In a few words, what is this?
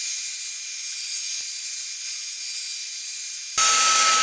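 CNC router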